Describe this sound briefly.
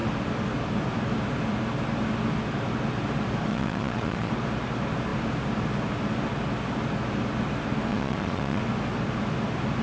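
Steady rushing hum of a ventilation fan, with a low drone under the air noise. It does not change.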